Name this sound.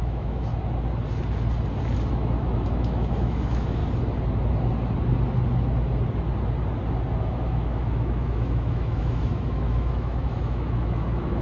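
traffic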